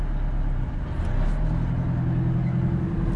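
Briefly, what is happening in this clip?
Two-stroke Detroit diesel engine of a water truck pulling away.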